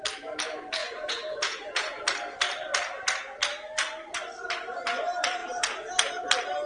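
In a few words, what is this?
clapping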